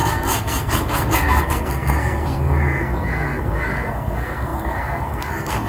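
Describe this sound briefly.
A knife sawing through raw meat against a wooden block in quick repeated strokes.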